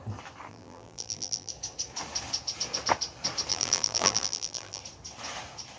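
Cricket chirping: a rapid, even series of high, thin pulses that starts about half a second in and keeps going. A few soft rustles of leaves are mixed in.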